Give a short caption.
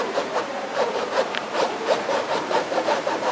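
Paintbrush scrubbing and dabbing acrylic paint onto a stretched canvas in many short, quick, scratchy strokes.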